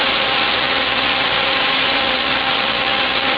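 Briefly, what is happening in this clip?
Steady electrical hiss with a constant hum of several fixed tones, unchanging throughout: noise on the audio channel of an analog FPV video link rather than the quadcopter's motors.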